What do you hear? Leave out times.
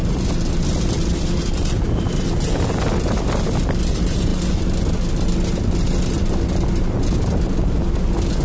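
Steady drone of a vehicle travelling at speed, heard from inside: low engine hum and rumble with road and wind noise, its pitch shifting slightly.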